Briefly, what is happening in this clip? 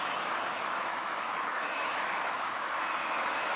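Boeing 747-400's four jet engines at takeoff power during the takeoff roll and climb-out.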